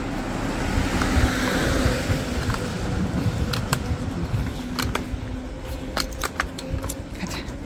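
Low rumble of road traffic alongside, with a faint steady hum. From about three and a half seconds in, a scatter of short sharp clicks.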